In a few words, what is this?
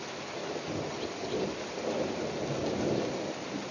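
thunder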